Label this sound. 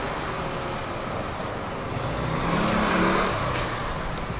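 road traffic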